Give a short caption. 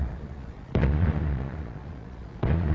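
Aerial firework shells bursting.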